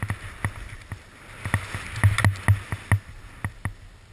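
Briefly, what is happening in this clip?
Skis turning down a steep, tracked-out snow couloir.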